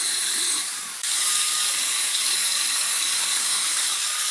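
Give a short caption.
Power tools working dry log stumps.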